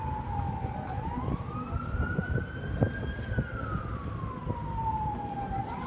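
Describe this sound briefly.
Emergency vehicle siren in a slow wail.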